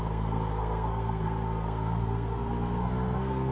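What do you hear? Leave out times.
Yamaha motorcycle engine running at low road speed, its pitch dipping, rising and falling with the throttle.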